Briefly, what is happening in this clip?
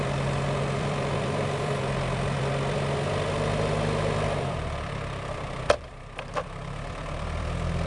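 Valtra forestry tractor's diesel engine running under changing load.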